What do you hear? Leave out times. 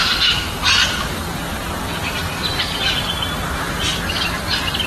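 Wild birds calling in scattered short bursts, some trilled.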